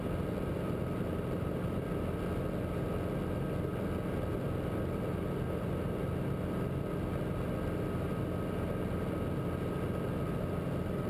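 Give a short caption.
Guimbal Cabri G2 helicopter in flight: its four-cylinder Lycoming piston engine and rotors make a steady, unchanging drone, with a faint steady high whine over it.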